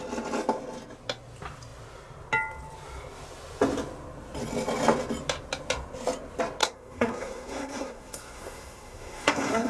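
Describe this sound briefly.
Metal charcoal tongs clinking and scraping as glowing briquettes are picked up and set down on a cast-iron Dutch oven lid, in irregular knocks, some with a short metallic ring.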